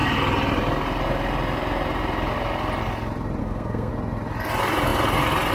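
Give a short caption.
Vintage Ski-Doo Olympic snowmobile's two-stroke engine running as the sled travels across a frozen lake.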